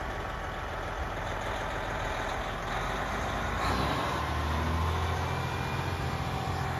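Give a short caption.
Diesel engine of a Peterbilt 377 day cab truck tractor running, its pitch falling and rising a few times, with a few short sharp sounds over it.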